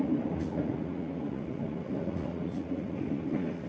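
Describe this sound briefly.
Steady running rumble of the Argo Parahyangan passenger train's wheels on the rails, heard from inside the coach, with faint scattered clicks.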